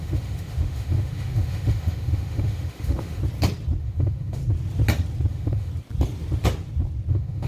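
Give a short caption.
Wind buffeting the microphone with a steady low rumble.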